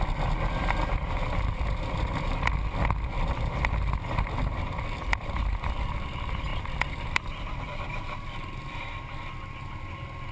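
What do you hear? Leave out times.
Off-road vehicle engine running while driving over a rough dirt trail.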